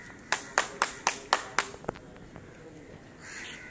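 About six sharp hand claps in quick succession, roughly four a second, then one more softer clap, the way pigeon keepers clap to keep released birds flying.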